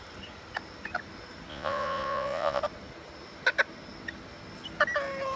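A rooster crowing twice. Each crow has a few short notes and a long held note that breaks off at the end. Two short sharp sounds fall between the crows.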